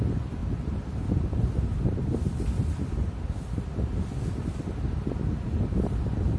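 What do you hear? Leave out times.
Steady low rushing noise that wavers slightly in level.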